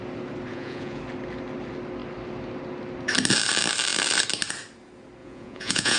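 Wire-feed welder arc crackling in two short welds on sheet steel, each lasting a second or so, over a steady hum. The wire speed has been turned down slightly to stop little buildups forming at the ends of the welds.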